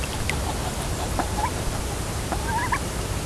Fieldrecording summer of 2014 at Rottungen in the woods of Oslo.
First the canada goose then the small ducklings with their mother.
Recorded with a Zoom H4n.
Oslo, Norway